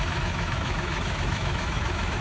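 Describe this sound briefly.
Steady low hum of idling engines.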